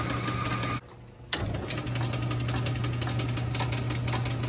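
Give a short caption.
Metal lathe running with a steady motor hum as a cutting tool turns a metal workpiece.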